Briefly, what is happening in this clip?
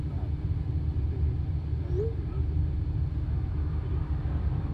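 Steady low rumble of a moving car's road and engine noise, heard from inside the cabin.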